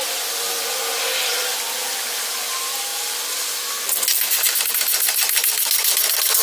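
Ratchet wrench clicking rapidly and evenly for about two and a half seconds, starting about three and a half seconds in, as the nut on the outer tie rod's heim-joint rod end is run down. Before it there is only faint steady background.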